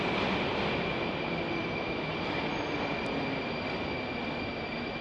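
Metro train running in the station: a loud steady rumble of wheels and running gear with a thin high whine over it, easing slightly.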